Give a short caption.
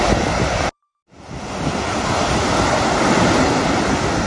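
Sea waves breaking and washing up a sandy beach in a steady, loud rush of surf, with wind rumbling on the microphone.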